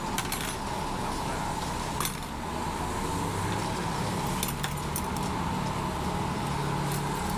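Steady mechanical rumble with a constant hum, broken by a few short, sharp clinks.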